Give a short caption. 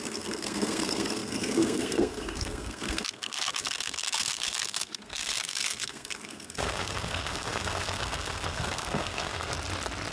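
Camp cooking over a small wood-burning stove: crackling and handling noises.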